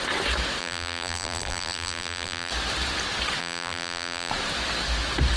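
Short wooden log rounds knocking and clattering together as they are picked from a pile and handled. There is a cluster of knocks about one to one and a half seconds in, and a couple more near the end, over a steady outdoor hiss.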